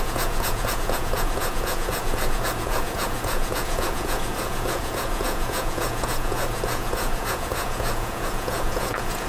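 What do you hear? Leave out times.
Soft flexible brush tip of a water-based Pentel Sign Pen Brush marker rubbing across paper in repeated short strokes, a steady scratchy swishing that rises and falls with each stroke.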